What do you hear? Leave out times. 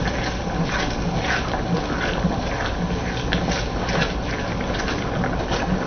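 Wooden spatula stirring and scraping food around in a wok: soft, irregular scrapes and light taps against the pan.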